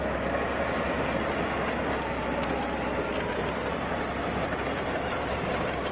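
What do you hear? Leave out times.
Caterpillar D8 crawler dozer's diesel engine working under load and its steel tracks clanking as it drags a crushed pickup truck on its rear ripper. A steady whine runs through the noise, drops.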